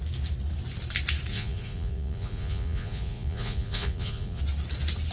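Clear plastic protective wrap crinkling and rustling in irregular crackles as hands pull it off a leather handbag's handles, over a faint steady low hum.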